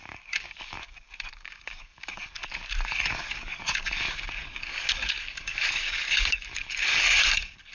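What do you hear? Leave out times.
Atomic race skis carving and scraping on firm, corduroyed snow through quick slalom turns.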